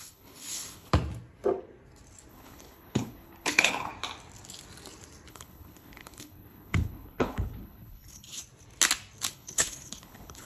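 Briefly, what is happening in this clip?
Kitchen handling noises while raw chicken is salted on a wooden cutting board: scattered clicks and knocks from containers and rustling of plastic.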